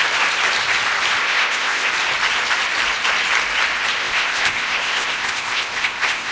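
An audience applauding to welcome a speaker, dense and steady, easing off slightly near the end.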